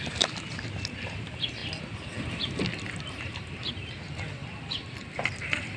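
A puppy eating rice off a plastic plate: quick, irregular chewing and smacking clicks.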